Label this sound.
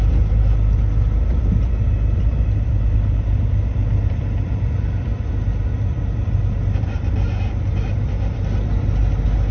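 truck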